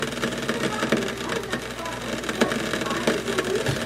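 Water heating in the glass lower bowl of a Bodum Pebo vacuum coffee maker, not yet at the boil: faint, irregular ticking and crackling as small bubbles form and collapse against the glass.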